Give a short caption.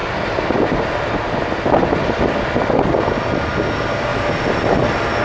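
A train passing close with its locomotive air horn sounding.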